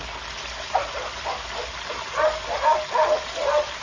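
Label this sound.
frying oil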